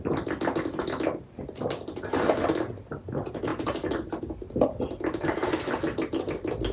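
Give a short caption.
A person chugging water from a plastic water bottle.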